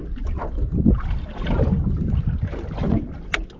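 Water lapping against the hull of a small boat drifting at sea, with wind rumbling on the microphone. A single sharp click sounds near the end.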